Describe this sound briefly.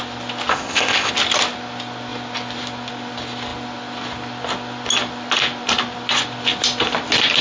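Hold-down clamps with plastic star knobs being unscrewed and lifted off a CNC router's slotted table: scattered light clicks and knocks in two clusters.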